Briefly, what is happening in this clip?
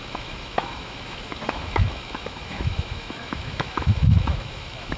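Tennis balls being struck by rackets and bouncing on a hard court during a rally.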